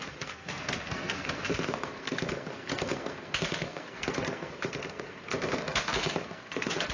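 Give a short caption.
Heavy automatic gunfire.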